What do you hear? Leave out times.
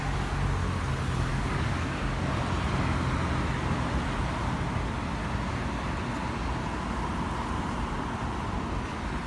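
Steady low rumble of distant road traffic.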